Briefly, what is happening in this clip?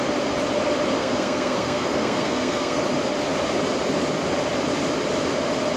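Inside an Ezh3 (Em-508T) Moscow metro car on the move: loud running noise of the wheels on the track.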